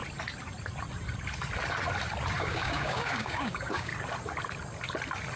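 Hands splashing and sloshing through shallow muddy water while groping for fish, with irregular small splashes and drips, busiest in the middle, over a steady low rumble.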